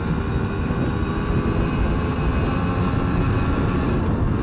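A Yamaha RX Special's two-stroke single-cylinder engine running at a steady, gentle throttle while the bike is ridden, mixed with heavy wind noise on the handlebar-mounted microphone.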